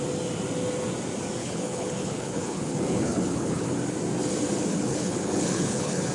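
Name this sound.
machinery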